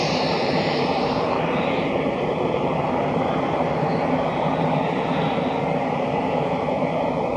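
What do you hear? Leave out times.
An engine drones steadily.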